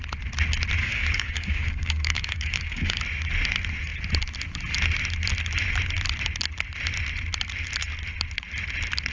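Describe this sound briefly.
Strong wind buffeting the microphone with a deep rumble, over the rush of sea water streaming past the hull of a sailing yacht heeled in rough water. A dense, irregular crackle of small clicks and knocks runs throughout.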